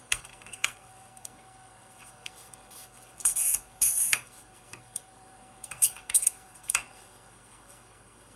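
Plastic segments of a Rubik's Snake puzzle twisted by hand, clicking as they turn: a few clicks at first, two longer, noisier twists about three and a half and four seconds in, then a quick cluster of clicks around six to seven seconds.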